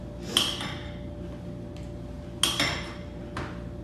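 A metal spoon clinking sharply twice, about half a second in and again past two and a half seconds, with a lighter tap just after, as it is used to scoop vanilla yogurt into a zip-top bag.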